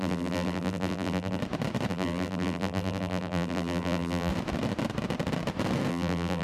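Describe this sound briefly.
Daytime aerial fireworks: a dense, unbroken barrage of overhead shells and firecrackers bursting, their bangs so close together that they merge into one continuous crackling rumble.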